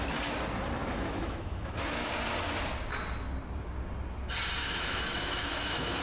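Heavy truck's diesel engine running at a steady low idle, with bursts of hiss and mechanical noise that start and stop abruptly.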